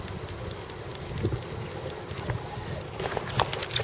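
Wind rumbling on the microphone over small waves slapping a boat hull, with a quick run of faint clicks near the end.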